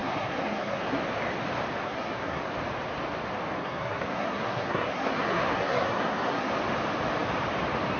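Steady rush and splash of water from the bow wave and hull wash of a passing Great Lakes bulk freighter (laker) moving close by through the water.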